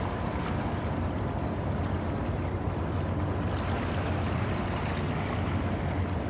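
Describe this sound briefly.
Boat engine droning low and steady across harbour water.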